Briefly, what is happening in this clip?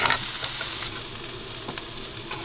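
Sliced onions sizzling as they fry in a stainless steel sauté pan, with several sharp taps of a utensil or knife spread through.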